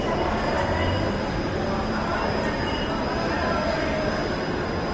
Perugia, Italia - the entrance of the minimetrò
people while enter inside the minimetrò, ticket-printing machines and sound from the minimetrò, traffic, people speaking
[XY: smk-h8k -> fr2le]